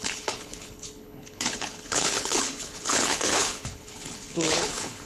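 Plastic wrap and foam packing crinkling and tearing as they are cut and pulled off a subwoofer, in several crackling bursts starting about one and a half seconds in, after a few light clicks.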